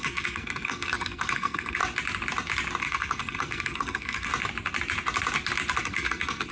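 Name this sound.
mechanical keyboard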